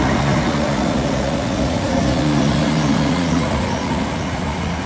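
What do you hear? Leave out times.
BREL-built Class 318 electric multiple unit running past, with the rumble of its wheels on the rails and a steady low hum from the traction equipment.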